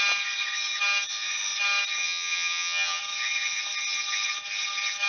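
Belt grinder running with a steady whine, its abrasive belt grinding the teeth off an annealed steel farrier's rasp.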